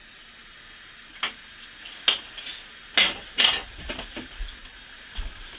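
Sharp clicks and knocks of a metal candle snuffer being set down and handled on a glass tabletop, the loudest a pair about three to four seconds in, followed by softer ticks and low bumps of movement.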